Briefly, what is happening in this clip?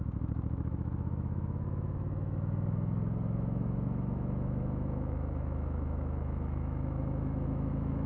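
Triumph Scrambler 1200 X's 1200 cc parallel-twin engine under way.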